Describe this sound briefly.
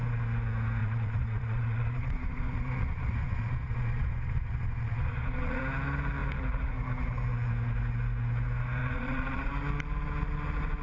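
A motor vehicle's engine running without a break, its revs rising and falling.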